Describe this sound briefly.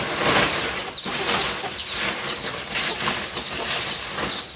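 Farmyard chickens.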